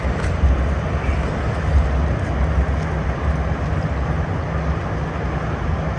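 Low, steady rumble of the car carrier Auto Achieve's machinery as the ship passes close by, with wind buffeting the microphone in irregular low gusts.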